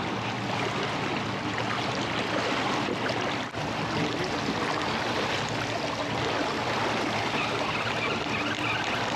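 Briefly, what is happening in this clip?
Wind on the microphone and water lapping against a small boat on open shallow water, over a steady low hum.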